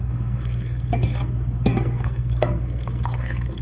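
Buttermilk poured from a steel tumbler into a steel mixer-grinder jar of ground coconut chutney, a faint splashing pour with a few light metal knocks and clinks.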